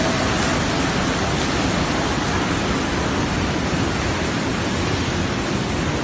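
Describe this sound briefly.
Water falling from a wall of tiered bowl-shaped fountain basins and splashing steadily into the pool below, a constant rain-like rush.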